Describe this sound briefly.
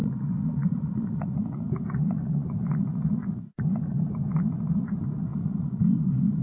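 A steady low rumble of bubbling water with faint ticks, as in a fish tank.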